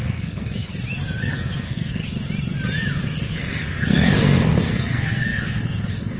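A bird repeating a short up-and-down call about every second and a half, over a steady low rumble that swells louder for a moment a little past three and a half seconds in.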